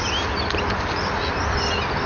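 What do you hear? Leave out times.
Outdoor ambience: birds chirping here and there over a steady low rumble.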